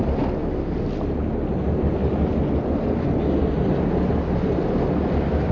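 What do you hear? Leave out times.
Wind buffeting the microphone over water washing against the hull of a fishing boat at sea, with a steady low rumble underneath.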